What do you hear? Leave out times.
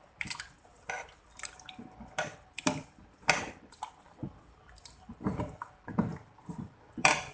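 Metal ladle stirring chunks of meat and potato in a thick sauce in an aluminium pot.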